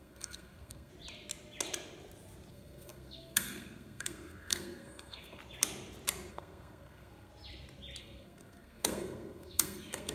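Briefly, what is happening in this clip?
A screwdriver and fingers click and tap irregularly against the metal screws and plastic body of a wall socket outlet, making light, sharp clicks.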